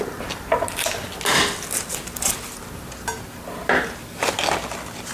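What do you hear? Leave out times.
Leafy flower stems and foliage rustling and crinkling as chrysanthemums are pushed into a floral arrangement, with scattered light clicks and taps of handling on a steel worktable.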